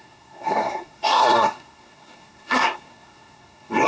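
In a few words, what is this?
rooster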